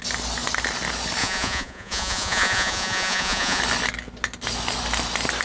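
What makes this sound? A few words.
spray can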